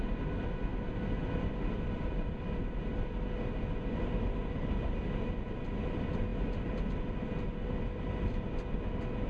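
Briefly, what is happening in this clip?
High-speed catamaran ferry under way, heard from the open deck: a steady machinery drone with a constant hum in it, over a heavy rushing of wind and water.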